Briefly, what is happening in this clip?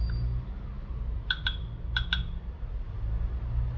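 A steady low rumble.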